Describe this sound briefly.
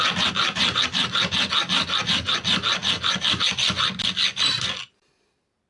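Round hand file rasping the rough casting edges off a cast turnbuckle held in a bench vise.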